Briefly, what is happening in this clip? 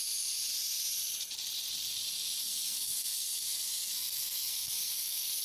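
Snake hissing: a continuous breathy hiss.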